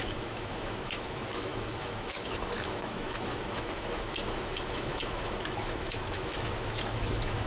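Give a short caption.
Close-up mouth sounds of a person chewing mutton biryani eaten by hand: many short wet clicks and smacks of lips and tongue, with the squish of fingers working the rice.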